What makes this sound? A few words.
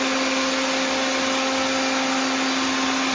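robot vacuum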